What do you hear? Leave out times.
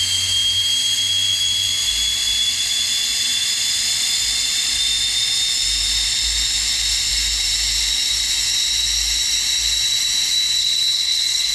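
SEPECAT Jaguar's Rolls-Royce Turbomeca Adour turbofan running on the ground.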